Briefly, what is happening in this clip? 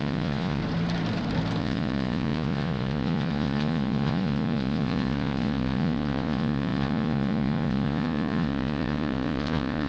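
An off-road 4x4's engine running steadily under light load, a low drone heard from inside the cab as the vehicle crawls over rough ground.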